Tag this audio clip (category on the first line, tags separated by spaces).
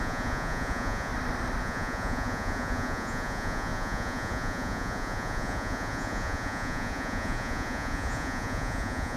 Soundscapes > Nature
alice-holt-forest data-to-sound Dendrophone natural-soundscape raspberry-pi soundscape